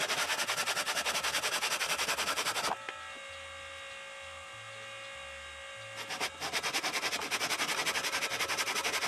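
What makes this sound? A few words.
power tool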